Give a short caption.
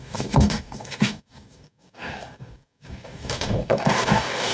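Cardstock being cut and handled.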